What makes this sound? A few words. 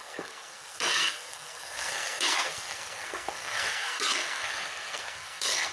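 stir-frying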